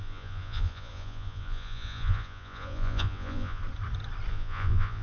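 Wind buffeting the microphone in uneven gusts, with water rushing along the hull of a small sailboat under way. A few sharp clicks sound over it, the clearest about three seconds in.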